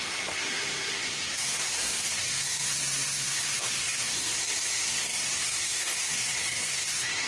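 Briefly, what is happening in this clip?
Automatic back-pocket sewing machine running a stitching cycle on a denim panel.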